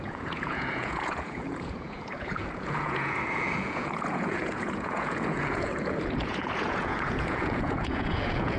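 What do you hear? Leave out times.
Sea water sloshing and splashing against a bodyboard-mounted camera at water level.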